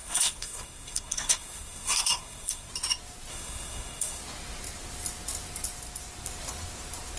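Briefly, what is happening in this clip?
Light metallic clicks and taps of small steel parts: cylinder head nuts and washers on a 1951 Vincent Rapide V-twin engine being unscrewed by hand and lifted off.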